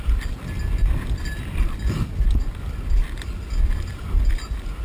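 Footsteps of a person walking on a mowed grass path, thudding about twice a second, with a faint rustle of dry grass.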